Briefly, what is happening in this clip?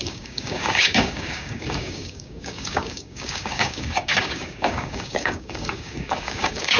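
Spatula stirring and folding mayonnaise through potato salad in a plastic bowl: faint, irregular wet squelches and soft scrapes, with a few slightly louder strokes.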